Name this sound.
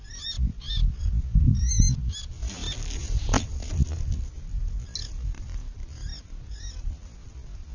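falcon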